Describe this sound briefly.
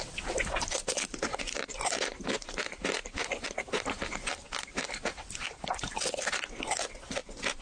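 Close-miked eating: a chocolate-coated ice cream bar's thin pink shell cracks and crunches under repeated bites and chewing, in a dense run of irregular crackles.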